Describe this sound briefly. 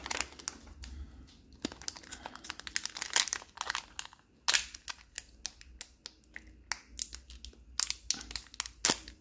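Foil wrapper of a Magic: The Gathering collector booster pack crinkling and tearing as it is opened and handled, in uneven fits of crackling.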